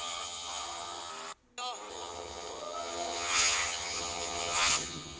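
Racing scooter engines revving up in pitch, with people shouting over them and two loud bursts about three and a half and four and a half seconds in; the sound drops out briefly and fades near the end.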